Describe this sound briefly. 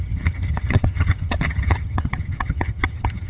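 Mountain bike riding fast down a dirt singletrack: tyres rumbling over the ground with the frame and drivetrain rattling and clicking over bumps, and sharper clatters over bigger bumps.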